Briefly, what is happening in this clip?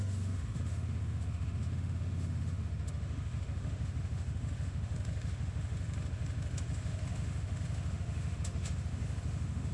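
Gleaner combine engine running steadily close by, with a low, even drone.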